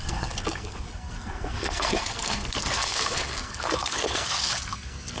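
Hooked redfish thrashing at the water's surface, splashing in uneven bursts.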